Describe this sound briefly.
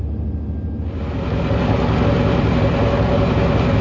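Chevy 5.7 L V8 engine of a jacked-up pickup idling in drive, turning the driveline, with a steady low hum.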